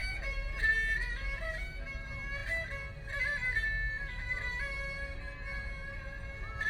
An old man, Pull the erhu, Binaural recording, Zoom H6+ Soundman OKM II